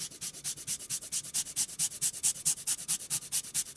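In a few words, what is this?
grater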